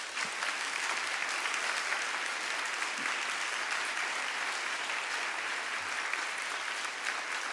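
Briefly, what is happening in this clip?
Audience applauding in a large hall.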